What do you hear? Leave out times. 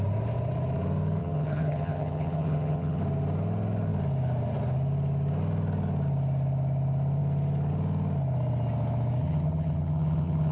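Big-block V8 engine of a custom S-10 cab rock buggy revving up and down over and over as it crawls up rock ledges.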